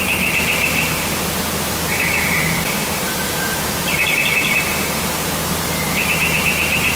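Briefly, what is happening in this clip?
Animal calls.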